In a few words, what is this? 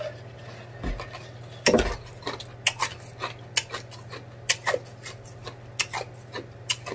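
lip smacking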